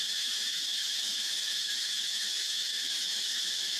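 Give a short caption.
Loud, steady chorus of insects, a high continuous drone without breaks.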